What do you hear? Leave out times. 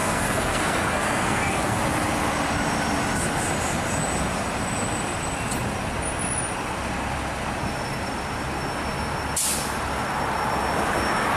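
Street traffic: a city transit bus and cars passing close by, with engine noise and tyres on the road.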